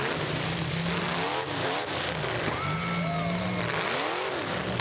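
Several V8 demolition derby cars revving hard, their engine pitch rising and falling over and over as they push against one another.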